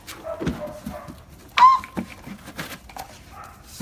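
A dog giving one short, sharp bark about two seconds in, the loudest sound, with softer whimpering and small scuffing noises around it.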